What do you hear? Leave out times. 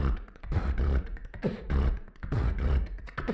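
Solo beatboxing into a handheld microphone.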